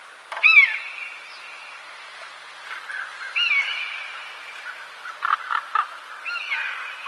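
Bird calls over a steady outdoor background. Three loud calls come about half a second in, three and a half seconds in and six and a half seconds in, each sliding sharply down and then holding a note. A few short sharp clicks come around five and a half seconds in.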